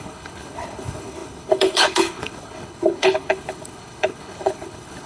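Light clicks and taps of a spark plug and its rubber plug cap being handled: a quick cluster of three about one and a half seconds in, a single sharper click a second later, then a few fainter ticks.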